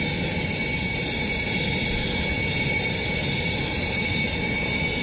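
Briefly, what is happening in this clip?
Handheld gas torch burning with a steady roar while its flame heats a copper refrigerant line joint at an AC condenser's service valve for soldering. A thin, steady high whistle runs through the roar.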